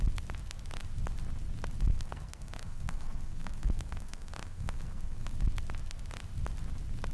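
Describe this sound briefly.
Analogue-TV static effect.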